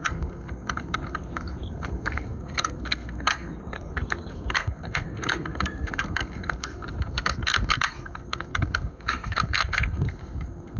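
Vektor CP1 airsoft pistol clicking over and over as its trigger and controls are worked by hand, with irregular sharp plastic-and-metal snaps. A louder snap comes near the end as the magazine is drawn out.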